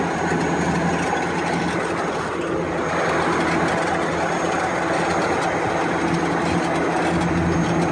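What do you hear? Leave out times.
Heavy diesel engines running hard under load as a D9T bulldozer pushes a loaded lowboy trailer up a grade.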